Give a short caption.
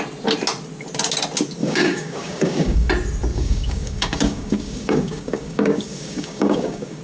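Socket ratchet clicking in short runs as the transmission pan's T40 Torx bolts are worked loose, with small metal clinks between.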